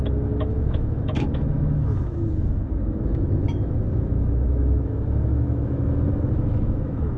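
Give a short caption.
Truck engine running while driving, heard from inside the cab: a steady low rumble with a held engine tone.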